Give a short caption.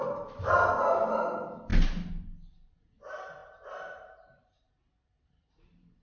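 A dog barking in short bursts, often two at a time, set off by the doorbell.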